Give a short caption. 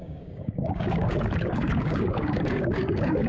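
Scuba breathing heard underwater through a regulator: a short hissing inhale.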